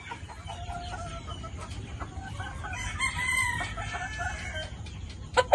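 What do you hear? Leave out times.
Gamefowl roosters and hens in breeding pens: clucking, with a rooster crowing several times, spaced through the stretch.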